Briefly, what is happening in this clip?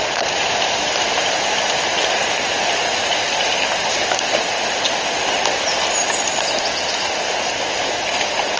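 Mountain bike rolling down a gravel and rocky forest trail: steady tyre and wind noise, fading a little.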